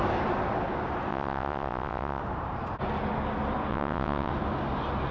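Steady noise of highway traffic with a low hum underneath, breaking off for an instant about halfway through.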